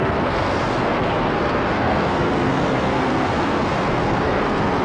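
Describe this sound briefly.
Steady, loud rush of airflow over the onboard camera's microphone on a Hobby King Deamon 2000 RC glider in flight, mixed with the noise of its spinning propeller.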